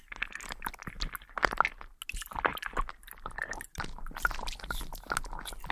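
Slime being squished and worked close to a binaural microphone, a dense run of irregular wet clicks and squelches.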